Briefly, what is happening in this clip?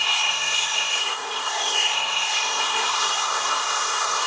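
Electric trim router cutting a recess into plywood: a loud, steady machine whine mixed with the rough sound of the bit chewing wood.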